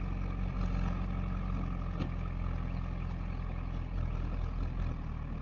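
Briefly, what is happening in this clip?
JCB 3DX backhoe loader's diesel engine running steadily as the machine works.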